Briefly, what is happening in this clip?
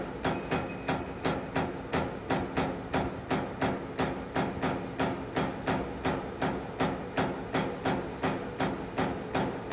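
Ritec CNC electric servo turret punch press punching a metal sheet.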